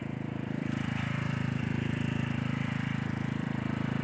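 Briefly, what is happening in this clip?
Murray lawn mower's engine running steadily while the mower picks up leaves.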